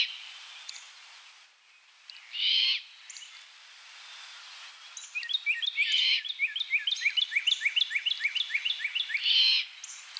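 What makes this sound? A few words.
owl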